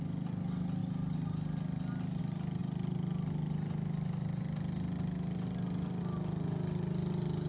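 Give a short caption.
An engine running steadily with a constant low hum. It grows a little louder.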